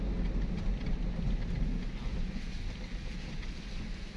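Vehicle driving on a rough, unpaved mountain road: a steady low rumble of engine and road noise with wind buffeting the microphone, easing slightly near the end.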